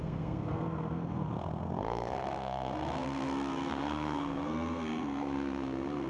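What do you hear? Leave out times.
Sport quad (ATV) engine at racing load, its pitch rising and falling over and over as the rider works the throttle and gears, heard close-up from the rider's helmet-mounted camera.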